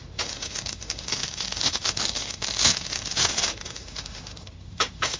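Foil trading-card pack being torn open and crinkled: a dense crackle for about three and a half seconds, then two short rustles near the end.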